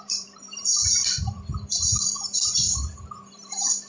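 Irregular clicks and taps of a computer mouse and keyboard, a handful of sharp clicks with short clattery clusters, over a faint steady low hum.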